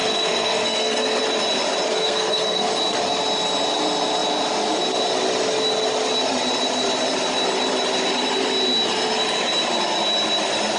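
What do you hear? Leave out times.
Upright bagless vacuum cleaner running steadily on carpet: a constant high motor whine over rushing airflow, the sound swelling and easing a little as it is pushed back and forth.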